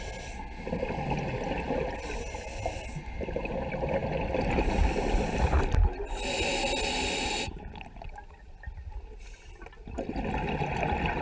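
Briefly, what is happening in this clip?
Scuba diver breathing through a regulator, heard from an underwater camera.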